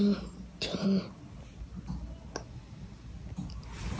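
Two short spoken syllables in the first second or so, a couple of faint clicks, then low room tone.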